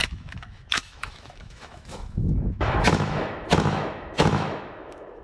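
A few metallic clicks as a magazine is seated and the rifle readied, then three gunshots from a Rock River CAR A2 AR-15 carbine, about two-thirds of a second apart, each with a short ringing echo.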